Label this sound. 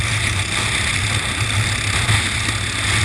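go-kart engine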